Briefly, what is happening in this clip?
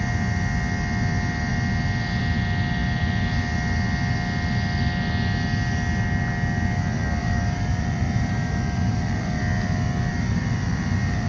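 Two EMD diesel locomotives, an SD40E and an SD60E, running light engine past at close range: a steady diesel engine drone with low rumble and a few held tones that waver as the units go by mid-way.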